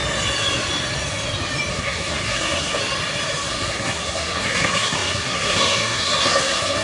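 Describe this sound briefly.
Double-stack intermodal freight train rolling past at close range: steel wheels on rail with a steady rumble and clickety-clack, and high squealing tones that slide down in pitch over and over as the cars go by.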